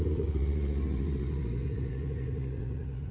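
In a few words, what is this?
car engine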